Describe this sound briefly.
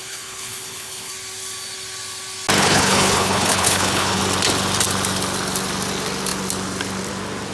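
A gas walk-behind lawn mower's engine running steadily while mowing.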